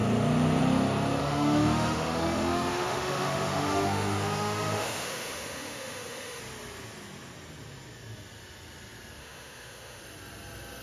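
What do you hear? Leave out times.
Supercharged 2014 Corvette Stingray's 6.2-litre LT1 V8 running on a chassis dyno. A few short throttle blips give way to steady running.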